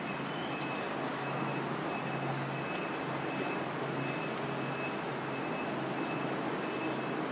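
Steady street traffic noise with a low, even engine hum and a faint high whine.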